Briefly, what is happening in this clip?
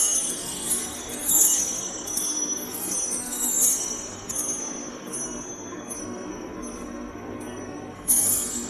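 Row of hanging golden metal bar chimes ringing in repeated cascades of high, shimmering tones.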